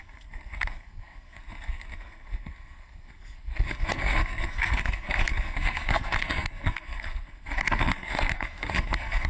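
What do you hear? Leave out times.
Close, rapid crunching of snow with rubbing and knocking on the camera, as from a GoPro moving with a dog running through snow.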